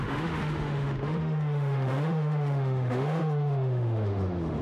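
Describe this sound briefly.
Ferrari 488's twin-turbo V8 accelerating past.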